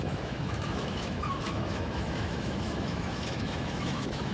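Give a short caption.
Empty container flat wagons of a freight train rolling past at steady speed: a continuous rumble of steel wheels on rail, with scattered clanks and knocks as the wheelsets cross rail joints.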